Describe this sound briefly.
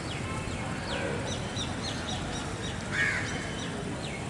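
Birds calling: a run of quick, short, high chirps.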